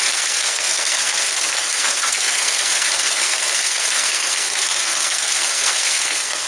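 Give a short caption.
Small hailstones pelting the ground and leaf litter: a dense, steady hiss of countless tiny impacts.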